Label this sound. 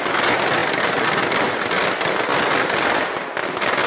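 firecrackers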